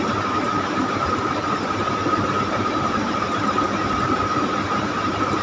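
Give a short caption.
Steady background noise with a constant high-pitched whine running through it, unchanging throughout.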